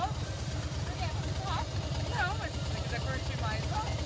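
Motorcycle engine idling with a steady low pulse close by, unchanged throughout, with voices and laughter over it.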